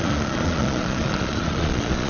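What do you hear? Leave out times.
Pot of water at the boil on the stove, a steady noise, with a few light knocks of a wooden spoon against the pot as it turns simit dough rings in the water.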